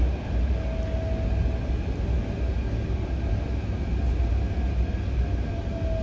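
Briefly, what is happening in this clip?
Inside the car of an MTR K-Train (Hyundai Rotem/Mitsubishi electric multiple unit) while it is running: a steady low rumble of wheels on track with a faint wavering whine.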